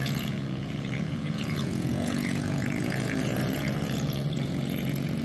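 Several 110cc pit bike engines running together, revving up and down in pitch as the bikes race.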